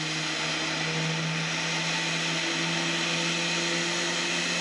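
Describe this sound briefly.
General Electric GE90 turbofan on a Boeing 777 spooling up during engine start. A low drone.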